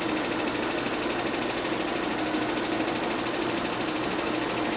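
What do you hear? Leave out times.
Bell & Howell 122 LR 8mm film projector running steadily close to the microphone, a constant mechanical drone with a steady hum.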